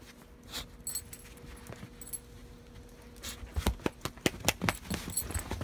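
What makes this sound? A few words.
footsteps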